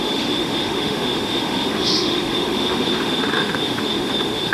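An insect chirping steadily in a high, even pulse of about five chirps a second, over a low steady hum, with a short click near the end.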